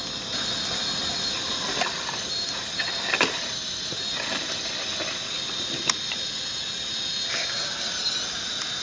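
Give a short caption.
Electric-driven hydraulic pump of a scale RC CAT excavator running with a steady hiss and high whine, its load stepping up and down a couple of times as the valves work the arm. Scattered clicks and scrapes come from the bucket digging into hard dirt and gravel.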